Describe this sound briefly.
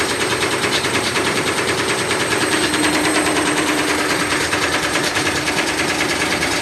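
A tumble dryer drum spun fast through a belt by a universal washing machine motor: a steady hum under a loud, continuous fast rattle as the drum bashes around.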